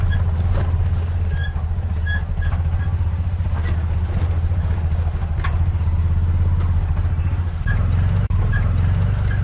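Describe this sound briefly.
Bajaj Maxima auto-rickshaw's engine running with a steady low drone as it drives, with scattered short high chirps over it.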